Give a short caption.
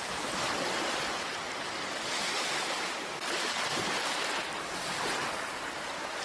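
Ocean surf breaking and washing over rocks.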